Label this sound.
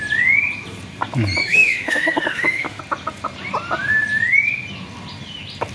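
rooster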